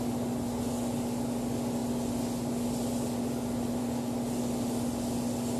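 A steady machine hum holding one low tone, with a faint even hiss.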